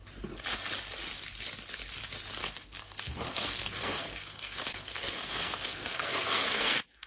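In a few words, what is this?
plastic wrapper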